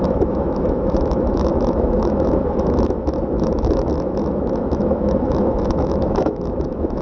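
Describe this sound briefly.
Road bicycle ridden at race speed: steady road and wind noise with many small fast rattles and ticks from the bike and mount.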